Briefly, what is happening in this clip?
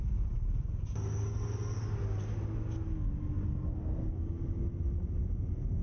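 Riding on a motorcycle at road speed: heavy wind rush on the microphone over the bike's engine running.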